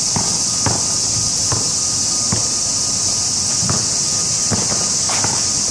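Loud, steady, high-pitched drone of summer insects in the park trees, with a basketball bouncing on the asphalt court: about six irregular thumps as the ball is dribbled and played.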